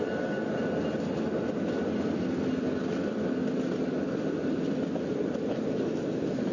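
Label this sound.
train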